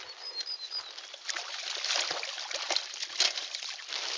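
Puddle water splashing and sloshing as a boy moves about in it: irregular small splashes that grow busier after about a second and a half.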